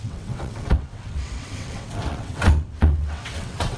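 Heavy solid Douglas fir desk being shifted and pushed into place, giving a series of dull thumps and wooden knocks against the wall and floor.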